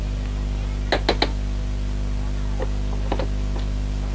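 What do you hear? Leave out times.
A screwdriver working screws out of a CRT television's plastic back cover.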